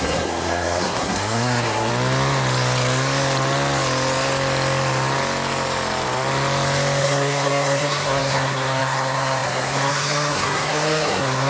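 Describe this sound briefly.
Hedge trimmer running while cutting back a bed of dead ornamental grass.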